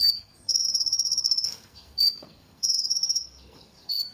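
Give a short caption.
Small songbird calling in rapid-fire 'tembakan' phrases, played as a tutor recording.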